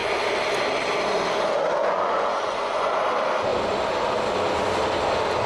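Radio-controlled model construction machines working, giving a continuous engine-like drone that swells about one and a half seconds in.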